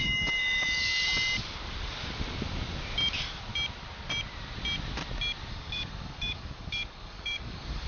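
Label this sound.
variometer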